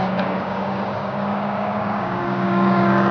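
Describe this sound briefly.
Race car engines running hard on a circuit. The pitch climbs with the revs and falls back at each change.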